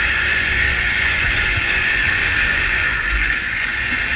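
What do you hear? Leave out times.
Dirt bike engine running under changing throttle on a dirt trail, its pitch rising and falling as the rider rolls on and off, with wind buffeting the microphone.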